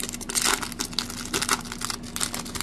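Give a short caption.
Foil wrapper of a 1992 Fleer Ultra baseball card pack crinkling and tearing as it is pulled open by hand.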